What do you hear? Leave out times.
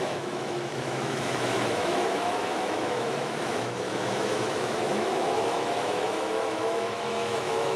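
Several full-size pickup truck engines revving hard, their pitches rising and falling over each other, with now and then a bang of trucks colliding.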